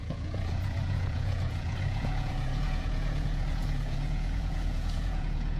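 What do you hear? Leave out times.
Off-road 4x4's engine running at low revs as it crawls down a rocky trail, its pitch stepping up and down as the throttle is worked.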